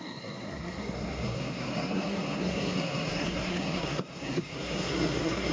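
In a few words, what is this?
aircraft engine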